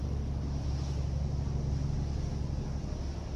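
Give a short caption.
A boat's engine running steadily with a low, even hum, over the rushing of the churning wake water at the stern.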